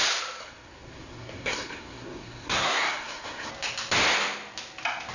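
Four sharp bangs from small homemade explosive devices going off on a concrete floor, each with a short fading tail.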